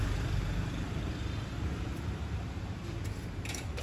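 Low rumble of road traffic going past, easing off over the first couple of seconds, with a few light clicks near the end.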